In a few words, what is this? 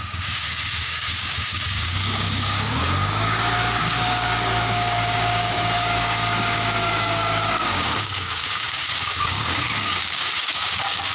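dump truck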